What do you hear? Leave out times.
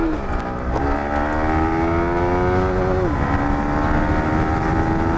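Yamaha MT-15's single-cylinder engine pulling away and accelerating.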